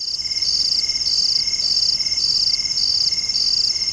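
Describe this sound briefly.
Crickets chirping as night ambience.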